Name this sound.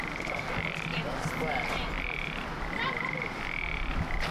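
frog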